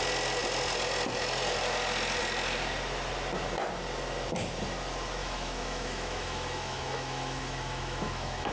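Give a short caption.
A 2018 VW Jetta's 1.8-litre turbocharged four-cylinder TSI engine idling steadily on freshly replaced spark plugs.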